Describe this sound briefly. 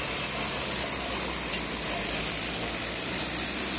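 Diesel tractor engines running hard under load, pulling a fully loaded mud trolley through canal water: a steady, deep engine drone.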